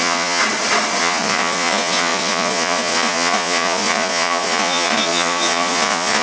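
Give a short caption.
Industrial saw cutting through a thick steel round bar, a steady hissing grind with a fast, even pulse, while an air-driven micro-lubrication nozzle sprays oil mist onto the cut.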